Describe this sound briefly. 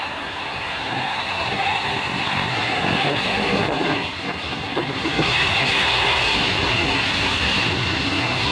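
Boeing 747-8F's four GEnx turbofan engines running at high power as the jet rolls along the runway: a loud jet roar with steady whining tones.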